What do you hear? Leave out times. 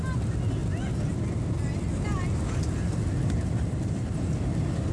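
Jet airliner's engines at takeoff power, heard from inside the passenger cabin as a loud, steady, deep noise.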